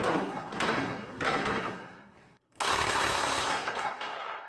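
Rusty steel frame rail being wiggled loose from an old car body: four sharp metal clanks and knocks in the first second and a half, then after a short break a steady grating noise that fades away.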